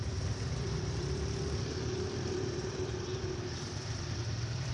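Motorcycle engine of a sidecar tricycle running, heard from inside the sidecar as a loud, steady low drone. A faint higher whine rises over it through the middle and fades near the end.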